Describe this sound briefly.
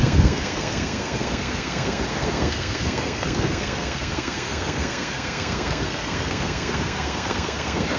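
Steady heavy rain pattering on an umbrella and wet street.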